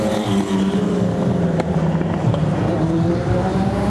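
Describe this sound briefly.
Classic racing motorcycles running past on a street circuit, several engines at once, their pitch dipping sharply and climbing again a few times as the bikes slow and accelerate.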